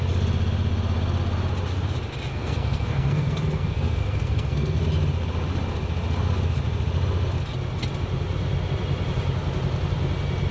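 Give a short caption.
Off-road vehicle's engine running at crawling speed, heard from inside the cab, its low drone rising and falling as it works over a muddy trail.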